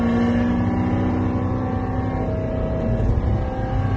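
ProCharger-supercharged 2016 Chevrolet Corvette's V8 engine droning steadily at highway cruise, heard from inside the cabin along with road noise. Its pitch sags slightly.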